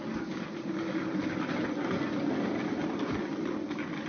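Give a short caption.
Small hard plastic wheels of a toddler's ride-on toy rolling across a hardwood floor.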